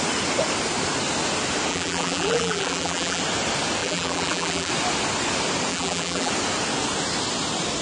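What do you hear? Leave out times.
Waterfall pouring over a rock ledge, heard right at its lip: a steady, unbroken rush of falling water.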